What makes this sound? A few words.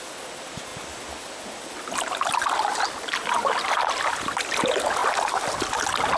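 kayak paddle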